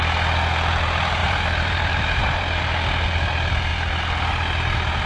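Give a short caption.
Diesel tractor engine running steadily, a low even hum.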